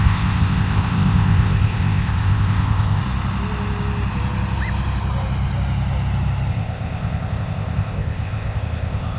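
Semi truck's diesel engine running hard under load while pulling a weight-transfer sled, a steady deep drone that holds its pitch.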